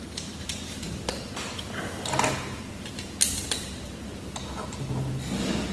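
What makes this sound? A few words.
plastic bricks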